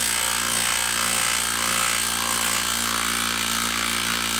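Makita 18V brushless impact driver hammering steadily under load as it drives a 4.5-inch lag screw into a wooden log.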